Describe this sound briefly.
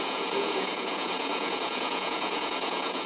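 P-SB11 spirit box sweeping through radio stations: a steady, unbroken hiss of radio static.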